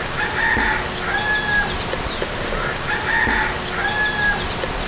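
A chicken calling twice, about two and a half seconds apart; each call is a short note followed by a longer drawn-out one.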